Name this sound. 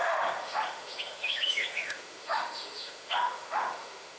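bulbul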